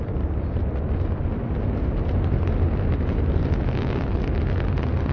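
Antares rocket's first-stage AJ26 engines at liftoff: a steady deep rumble with dense crackling that grows stronger after about two seconds.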